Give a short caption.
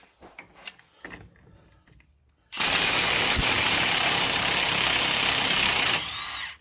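Milwaukee FUEL cordless impact wrench on a Dana 44 rear axle's pinion nut: a few light clicks as the socket is fitted.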